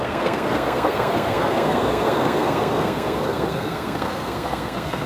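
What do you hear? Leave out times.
7¼-inch gauge miniature train, a small locomotive hauling a loaded passenger car, rolling along the track.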